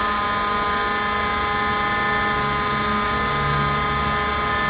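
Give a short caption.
Small CNC router spindle whining steadily as its bit carves a white foam block. A few fainter tones come and go beneath the steady whine.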